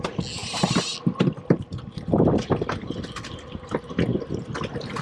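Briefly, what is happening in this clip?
Water splashing and dripping.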